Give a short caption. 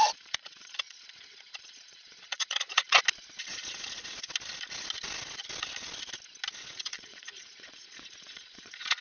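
A run of workshop sounds.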